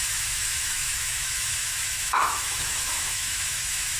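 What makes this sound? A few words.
frying pan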